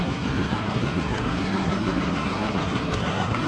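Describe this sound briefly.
Hitachi ZX870 high-reach demolition excavator's diesel engine running under load with a steady low drone, over a continuous rumbling, crunching noise of concrete silo walls being broken and debris coming down.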